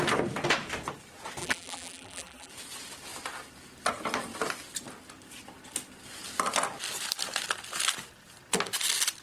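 Rustling, scraping and short knocks of a skull mold assembly being handled on a workbench: plastic sheeting and foam blocks shifted about in irregular spurts, busiest at the start.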